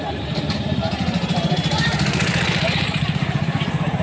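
Small motorcycle engine passing close by, its steady pulse growing louder to a peak about three seconds in, then falling away.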